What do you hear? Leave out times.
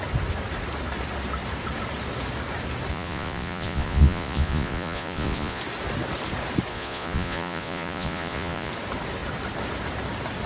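Steady rain falling and pattering on surfaces.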